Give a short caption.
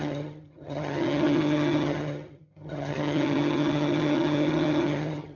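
Sewing machine stitching a seam in three runs, each starting and stopping: a short one.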